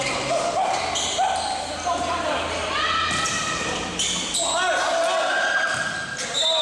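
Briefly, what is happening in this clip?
A basketball being dribbled on an indoor gym court, with players' voices echoing in the large hall and short high-pitched squeaks from shoes on the floor.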